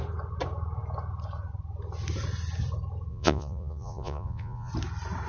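Steady low hum of a car idling, heard from inside the cabin, with a few sharp clicks and taps of a phone being handled; the loudest click comes about three and a half seconds in.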